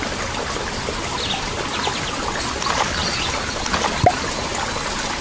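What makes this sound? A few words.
stream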